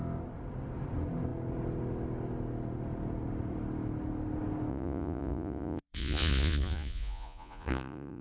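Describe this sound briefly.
Dodge Charger Scat Pack's 392 HEMI V8 (6.4-litre) pulling hard at highway speed, heard from inside the cabin. The engine note climbs and drops back at several gear changes.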